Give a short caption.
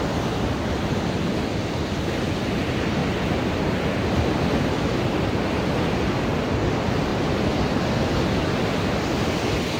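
Ocean surf breaking and washing up the beach, with wind buffeting the microphone.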